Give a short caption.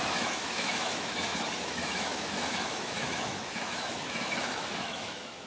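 ÖBB EuroCity passenger train, hauled by an E.190 electric locomotive, running through the station at speed.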